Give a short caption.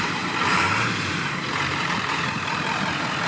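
1997 Ford F450's 7.3-litre V8 turbo diesel idling steadily.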